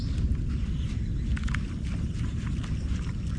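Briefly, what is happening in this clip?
Outdoor ambience with a steady low rumble and scattered light ticks.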